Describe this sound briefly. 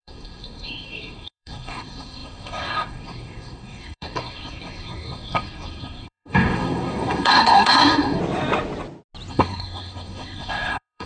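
Chickens clucking in the background, broken into short stretches by brief silences at edits.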